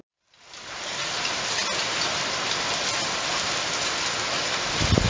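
Heavy rain pouring onto a paved yard and puddles, a dense steady hiss that fades in about half a second in. A low rumble joins it near the end.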